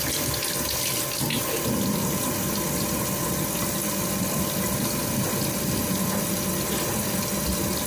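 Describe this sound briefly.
Water running from a tap into a sink, splashing steadily.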